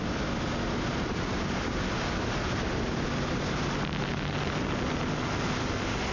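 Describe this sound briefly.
Heavy wind rushing over the microphone of a moving motorcycle, with the bike's engine running steadily underneath.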